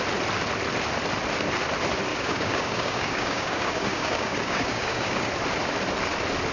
Fontaine Square Marcel-Rajman - Rue de la Roquette
Square Marcel-Rajman, fontaine à 3 étages, square de la Roquette - Paris